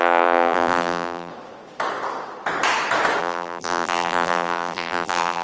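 Table tennis multiball drill: the celluloid-type ball clicks sharply off the bats and the table in quick succession, about two or three hits a second, as backspin balls are fed and returned with backhand topspin. The tail of a louder sound dies away before the clicking starts, about two seconds in.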